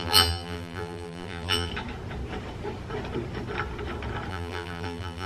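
A few light metallic clicks and ticks as a screwdriver turns the small clamp screw on a steel grinding jig fixed to the knife blank. The two clearest clicks come a little under half a second in and about one and a half seconds in, with fainter ticks after them.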